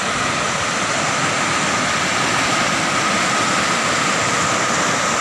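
Floodwater rushing out of culvert pipes and churning through a concrete channel: a steady, unbroken rush of white water.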